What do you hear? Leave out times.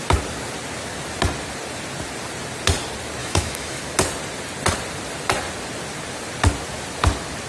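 Survival axe with a 600 g carbon-steel head chopping into a dead log.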